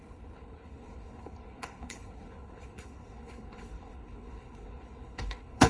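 Scattered light plastic clicks and taps as a 2020 Land Rover Defender's A-pillar trim piece and its clips are worked into place by hand, with a louder click near the end.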